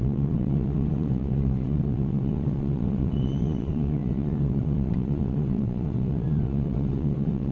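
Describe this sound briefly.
Steady low rumble of an Airbus A330's jet engines and rushing airflow, heard inside the cabin at a window over the wing in flight.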